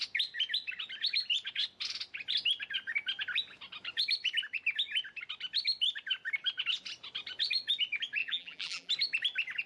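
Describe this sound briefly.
Bulbuls calling in rapid, busy chattering phrases, one after another almost without pause: a caged decoy bulbul calling at a wild bird to lure it to the trap.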